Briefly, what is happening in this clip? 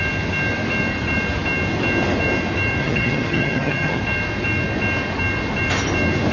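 Freight train rolling past at steady speed, wheels rumbling on the rails, with a steady high-pitched whine held throughout.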